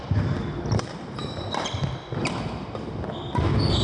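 Badminton rally: sharp racket-on-shuttlecock hits and footfalls about once a second, with sports shoes squeaking on the court floor, loudest near the end.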